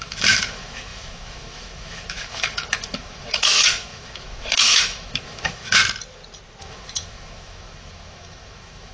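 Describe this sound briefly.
Hand staple gun firing staples into a wooden canvas stretcher frame.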